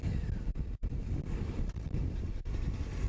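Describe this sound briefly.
Sport motorcycle ridden in city traffic, with heavy wind rumble on the helmet microphone.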